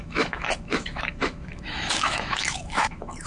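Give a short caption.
Close-miked crisp crunching and chewing of strawberry Pocky biscuit sticks.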